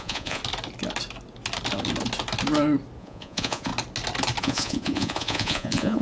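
Fast typing on a computer keyboard: a rapid, uneven run of key clicks with a short pause about halfway through.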